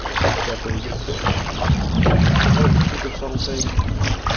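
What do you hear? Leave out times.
Water sloshing around a drift boat, with scattered knocks and clunks from the oars and gear in the hull.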